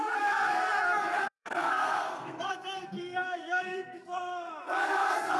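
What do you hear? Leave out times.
Crowd shouting slogans together, many voices at once in loud stretches.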